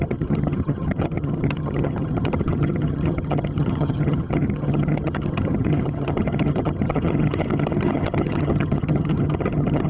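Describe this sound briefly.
Mountain bike rolling over a loose gravel dirt track: a dense crunch and rattle of stones under the tyres and the shaking bike, with wind rumble on the microphone.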